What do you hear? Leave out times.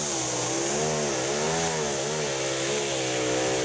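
Supercharged V8 engine of a Mini Unlimited pulling tractor at full throttle during a pull.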